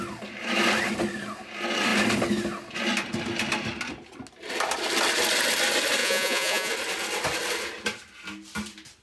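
Plastic salad spinner whirring as its basket of rinsed Cherry MX switch parts spins to fling off the water, then plastic rattling and knocks as the spinner is handled and its lid comes off in the second half.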